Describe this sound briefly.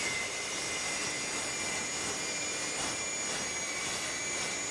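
Milwaukee M18 Fuel cordless metal-cutting circular saw cutting through 1.5-inch square steel tubing with a 1/16-inch wall.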